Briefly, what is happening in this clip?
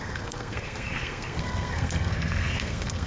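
A spatula clicking a few times against a metal kadai and clay plate over a steady low background.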